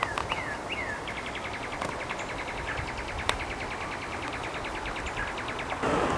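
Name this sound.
songbird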